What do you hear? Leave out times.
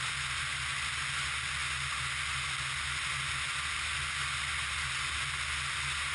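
Pipistrel Virus ultralight in steady cruise: a constant rush of wind over the tail-mounted action camera's housing with the engine and propeller droning low beneath it. The sound stays level and unchanging throughout.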